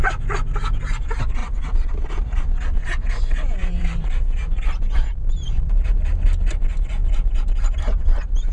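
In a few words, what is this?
dog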